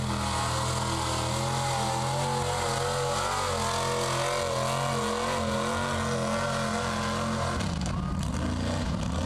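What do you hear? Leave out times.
Old Chevrolet 4x4 pickup's engine running hard in a mud pit, very loud.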